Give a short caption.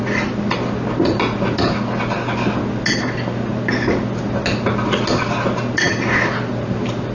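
A metal spoon stirring cereal mix and cold water in a ceramic mug, with faint scattered clinks and scrapes.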